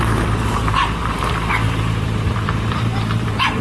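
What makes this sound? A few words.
dog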